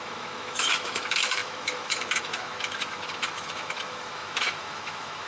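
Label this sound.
metal tools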